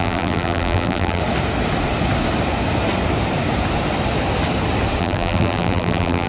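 Ocean surf breaking on a rocky shore: a steady rushing noise with wind rumbling on the microphone. It cuts off suddenly near the end.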